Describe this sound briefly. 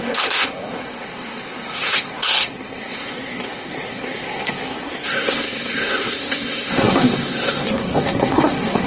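Ryobi cordless drill boring holes and driving long wood screws into a pine 2x4 frame.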